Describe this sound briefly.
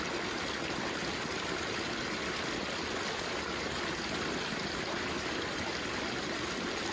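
Water of a small waterfall spilling over a mossy rock ledge into a shallow creek, splashing steadily.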